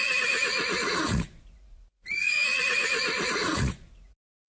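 A horse neighing: the same quavering whinny heard twice in a row, each about two seconds long and trailing off at the end.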